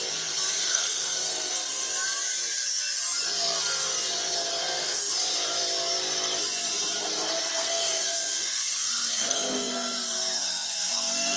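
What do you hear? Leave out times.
Angle grinder with a cut-off disc cutting through a galvanized steel stay pipe. It starts abruptly and runs steadily and loudly, a harsh grinding hiss with ringing tones that shift in pitch as the disc bites into the pipe.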